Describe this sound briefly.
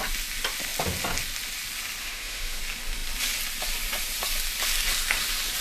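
Ground venison and pork-belly fat sizzling in a hot cast iron skillet, with scattered light clicks over the steady sizzle.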